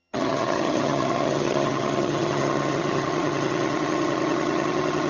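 CNC machining center face-milling with an 80 mm six-flute cutter in a standard toolholder at about 636 RPM under coolant spray: a loud, steady cutting sound with several steady tones, starting abruptly about a third of a second in. The maker says this cut vibrates and leaves chatter marks because the holder has no flange-to-spindle-face contact.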